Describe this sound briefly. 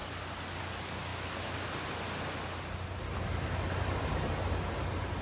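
Small waves washing onto a sandy beach: a steady rush of surf with wind rumbling on the microphone.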